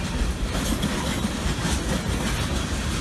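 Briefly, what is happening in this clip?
Freight train of boxcars, tank cars and covered hopper cars rolling past close by: a loud, steady rumble of steel wheels on the rails with frequent clacks and knocks.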